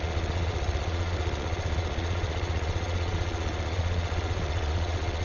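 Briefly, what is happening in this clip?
The Lincoln Ranger 250 welder's gasoline engine running steadily, heard close up, with a strong low hum.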